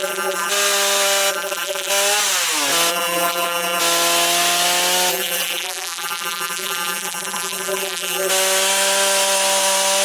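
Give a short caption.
Stihl chainsaw running at high revs while cutting lines into wood.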